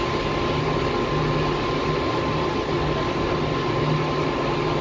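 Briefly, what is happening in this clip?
Boat engine running steadily under way: a constant hum with a thin high whine, over the rush of wind and water.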